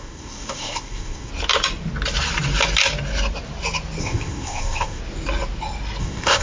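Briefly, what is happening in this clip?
Small screwdriver working on the plastic case of a Parkside 20 V tool battery pack: scattered clicks, taps and short scrapes of metal on plastic as screws are taken out and the case is handled.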